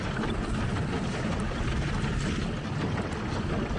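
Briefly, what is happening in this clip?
Wind rumbling steadily on the microphone over water lapping and splashing around a pedal boat moving across the lake.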